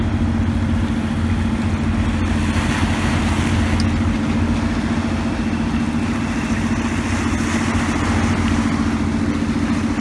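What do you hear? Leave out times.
Steady low engine drone with an even hiss of wind and small waves washing on the rocks.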